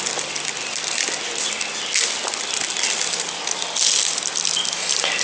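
Salt sprinkled by hand onto raw shad fillets on a wire grill, the grains pattering faintly in a few short, hissy bursts.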